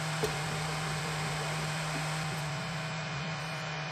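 Creality 10W diode laser module with air assist running steadily while the laser cuts black acrylic: a constant low hum under an even hiss of moving air from the module's cooling fan and the air-assist pump.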